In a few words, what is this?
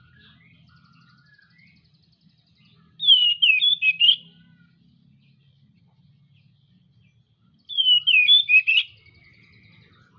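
magpie-robin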